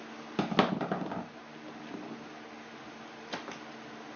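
A quick clatter of knocks and clicks just under a second in, and later a single sharp click. It is a screwdriver and hand knocking against the metal window frame of a 1963 Bristol Lodekka double-decker bus while the pull cord is worked out of the rubber window gasket.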